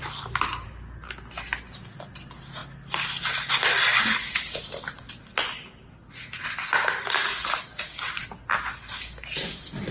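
A crisp paper dollar bill being folded and creased by hand: irregular rustling and crinkling with several sharp crackles.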